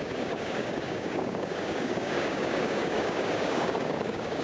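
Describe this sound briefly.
Ocean surf breaking on the shore, a steady rush that swells and eases, with wind buffeting the microphone.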